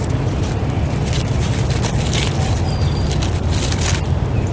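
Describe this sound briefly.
Plastic wrap crinkling in gloved hands as it is wrapped around a section of yarn: scattered soft crinkles over a steady low background hum.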